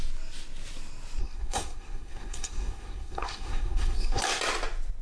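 Sharp clicks and clatter of a plastic toy flip-ramp playset and die-cast mini monster trucks being handled: a few single clicks, then a louder rattle about four and a half seconds in.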